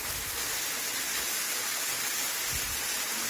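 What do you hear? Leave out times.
Small waterfall splashing steadily into a rocky pool, a constant hiss of falling water.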